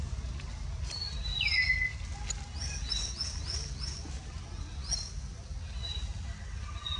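Birds chirping and calling in the trees: short high rising chirps in quick runs, and one louder falling whistle about one and a half seconds in, over a steady low background rumble.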